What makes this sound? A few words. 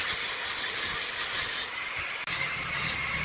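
angle grinder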